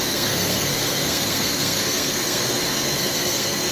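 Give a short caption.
Factory machinery running steadily: an even, loud mechanical noise with a high, steady whine over a low hum.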